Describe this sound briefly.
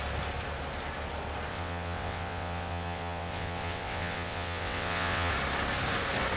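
Compact track loader running a forestry mulcher head: a steady diesel engine with the mulcher drum's whine on top, dipping in pitch as it bites into brush.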